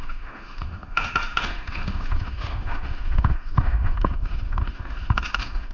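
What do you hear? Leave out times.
Footsteps of a paintball player moving across dry grass, with his gear jostling: a string of irregular knocks and clicks.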